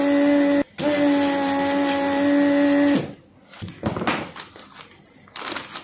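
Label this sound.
desoldering pump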